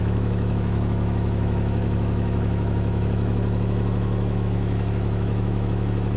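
CAT 303C CR mini excavator's diesel engine running at a steady, even pitch as the machine swings round on its turntable.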